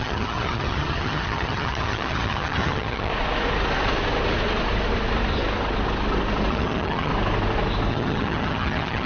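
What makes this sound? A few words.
truck engine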